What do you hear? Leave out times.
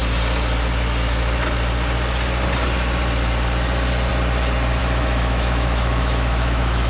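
Diesel engine of a Hitachi 120 hydraulic excavator running steadily under working load while it digs, its pitch and level swelling a little as the hydraulics work.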